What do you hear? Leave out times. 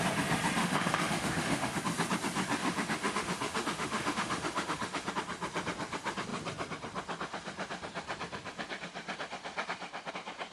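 Steam locomotive hauling a passenger train past at close range.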